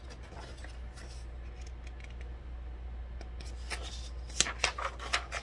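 Paper rustling and a run of crisp clicks as a hardcover picture book is handled and its page turned, over a low steady hum.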